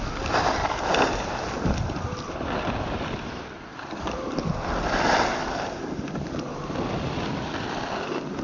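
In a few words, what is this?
wind noise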